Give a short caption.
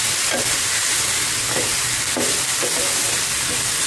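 Shredded cabbage, carrot and onion sizzling in oil in a non-stick frying pan with a steady hiss.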